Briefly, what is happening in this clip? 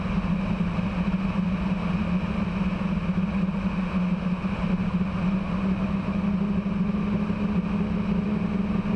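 Aeroprakt Foxbat light aircraft's engine and propeller running steadily in cruise flight, a constant drone.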